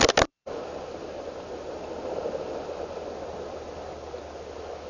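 Small waves washing and breaking against the rocks of a rocky shore, a steady rushing noise. Near the start come two or three sharp loud clicks, the loudest sounds here, then a split second of dead silence at a cut.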